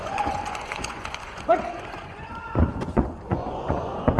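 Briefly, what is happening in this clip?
Short shouts from voices in the hall over a run of sharp thuds and stamps: the fighters' feet moving on the ring canvas.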